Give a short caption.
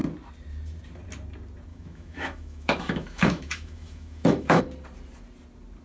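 Half a dozen sharp clicks and knocks from a Milwaukee M18 Fuel Sawzall cordless reciprocating saw being handled and set down on a table; the saw is not running.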